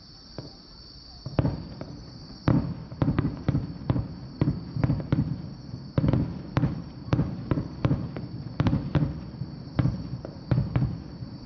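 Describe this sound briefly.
Fireworks display.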